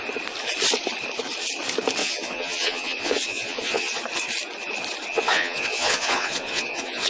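Irregular rustling and sharp clicks of handling and rubbing close to a body-worn camera's microphone, with two louder knocks near the end, over a faint steady high whine.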